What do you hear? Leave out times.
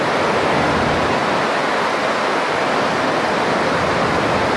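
Steady rushing outdoor ambience across a mountain gorge, with wind buffeting the microphone as an uneven low rumble.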